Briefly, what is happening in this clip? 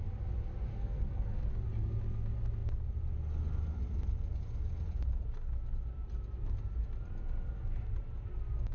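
Heavy diesel engine of a Komatsu 405 dump truck running under load, heard from inside the cab while driving, with a steady deep rumble. The engine note slowly rises and falls as the engine speed changes.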